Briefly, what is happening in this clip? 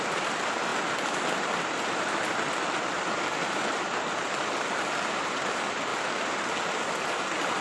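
Heavy rain falling steadily, an even hiss of rain that holds unchanged throughout.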